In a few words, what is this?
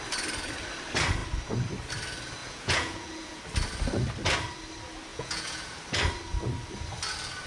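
ram pump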